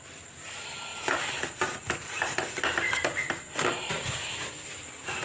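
Tissue paper crinkling, with light clicks of small plastic bird drinking cups being handled as the tissue is pushed into them, in irregular scattered ticks and rustles.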